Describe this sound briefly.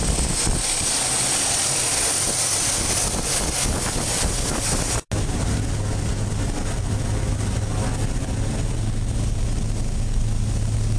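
Floatplane's engine and propeller running at high power, heard from inside the cabin as the floats run across the water.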